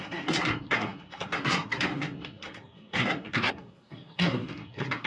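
Irregular bursts of scraping and knocking as a solar fan's housing is pushed and worked into a freshly drilled hole in the coop's wooden (OSB) wall, a tight fit that needs trimming.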